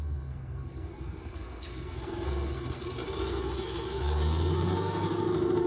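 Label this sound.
car engine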